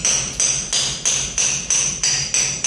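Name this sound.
hammer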